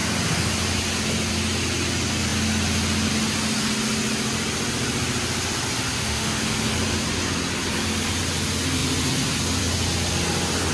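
PDQ LaserWash 4000 touchless car wash spraying a car with high-pressure water jets from its moving overhead arm: a loud, steady hiss of spray over a steady low hum.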